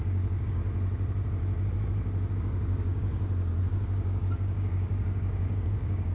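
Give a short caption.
Motorcycle running at a steady cruise, a constant low drone with no gear changes or revving.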